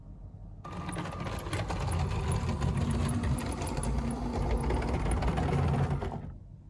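Motorised LEGO train (Powered Up train motor) running along plastic track, a steady motor whine mixed with rapid clicking and rattling. It starts about half a second in and cuts off shortly before the end.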